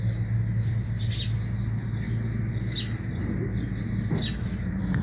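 A small bird chirping outdoors: short, high, quickly falling chirps repeated about once or twice a second, over a steady low hum.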